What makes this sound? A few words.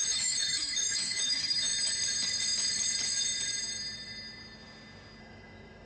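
altar bell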